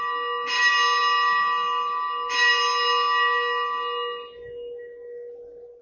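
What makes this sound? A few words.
bell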